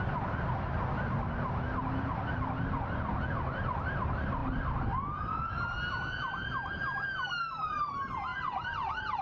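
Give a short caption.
Emergency vehicle sirens.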